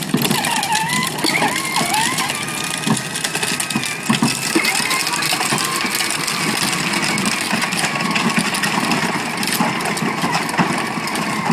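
Electric motors and gearboxes of children's battery-powered ride-on toys whining steadily as they drive, with hard plastic wheels rolling on concrete.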